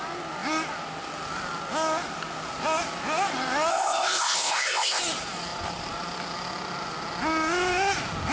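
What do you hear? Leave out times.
Nitro RC buggy's small two-stroke glow engine revving up and down over and over as it is driven hard, its pitch rising and falling quickly.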